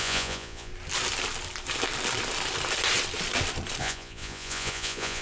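Clear plastic packaging crinkling and crackling irregularly as a bagged puffy jacket is handled and lifted out of a cardboard box, with two sharper crackles, about half a second in and about two and a half seconds in.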